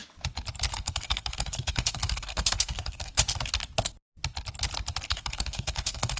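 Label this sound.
keyboard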